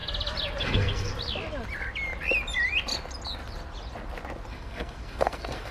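Songbirds chirping: short whistled notes that glide up and down, with a fast buzzy trill near the start.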